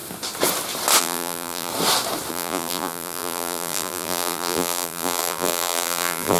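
Cloth and leather rustling as a cotton shirt is laid on a buckskin hide and smoothed flat by hand, in short brushing strokes. A sharp click about half a second in is the loudest sound, with a second one near the end.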